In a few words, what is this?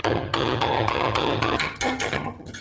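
hammer and chisel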